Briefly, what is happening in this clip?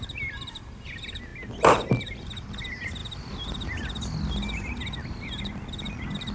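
Sparse light clicks and taps of small watercolour half pans being handled and set against a metal palette tin.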